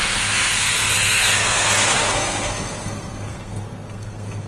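Beef sizzling in a hot stainless steel pot as water is poured in from a plastic jug. The loud sizzling hiss dies down about two and a half seconds in, leaving the quieter sound of the water pouring and splashing with a few small ticks.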